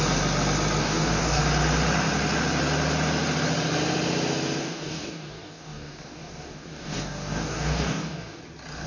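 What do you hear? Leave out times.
Cummins marine diesel engine running with a steady clatter.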